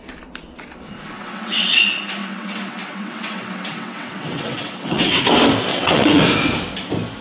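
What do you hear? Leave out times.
Knocks, bumps and clatter from the wooden aviary frame being taken apart and its pieces handled.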